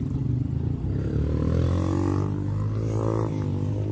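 Road traffic with motorcycle and car engines passing. From about a second in, a motorcycle engine rises and falls in pitch as it revs.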